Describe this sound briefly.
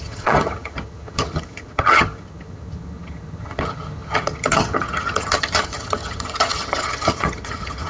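Hands unsealing and opening a trading-card box: crinkling and tearing of wrapping and cardboard, with scattered sharp clicks and crackles.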